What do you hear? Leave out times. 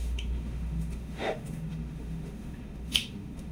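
Close-miked chewing and mouth sounds of a person eating a soft meal of rice and omelette by hand: a steady run of wet smacks and small clicks.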